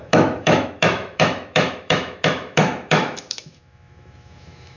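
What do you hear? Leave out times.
Wooden mallet striking a chisel into a wooden beam to chop out a mortise.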